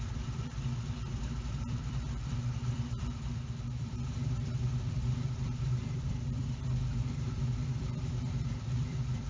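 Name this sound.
car engine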